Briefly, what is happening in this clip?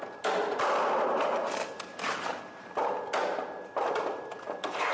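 Irregular clattering and scraping of objects being handled and rummaged through: a dense run of sharp knocks and clicks mixed with short rustling, scraping bursts.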